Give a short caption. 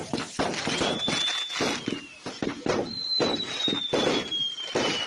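Fireworks from a burning castillo, a Mexican fireworks tower, going off in rapid, irregular bangs and crackles.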